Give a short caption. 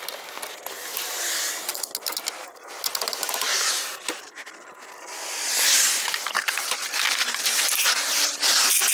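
Irregular metal scraping and jingling from hand work on the wheel studs and lug nuts.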